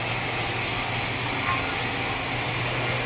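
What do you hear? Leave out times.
Band sawmill blade cutting lengthwise through an acacia log, with the mill's motor running steadily under the hiss of the cut.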